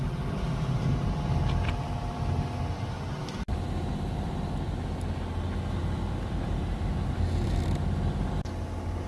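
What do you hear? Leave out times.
A sailing yacht's inboard engine running steadily under way, a low drone.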